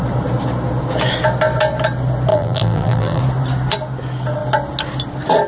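Irregular metallic clicks and clinks as a wrench turns the piston of a rear disc-brake caliper, over a steady low hum.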